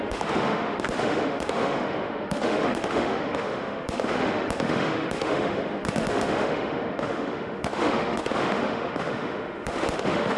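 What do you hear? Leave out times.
Consumer aerial fireworks going off in a continuous barrage.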